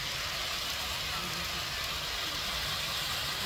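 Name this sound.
waterfall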